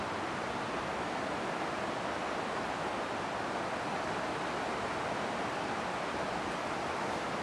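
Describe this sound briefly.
The Adige river in flood: a steady rush of fast-flowing, muddy floodwater.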